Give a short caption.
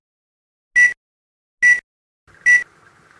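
Film-leader countdown beeps.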